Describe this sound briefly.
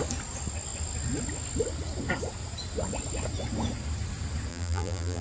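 Chickens clucking in short scattered calls.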